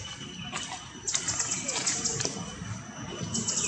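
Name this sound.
ambience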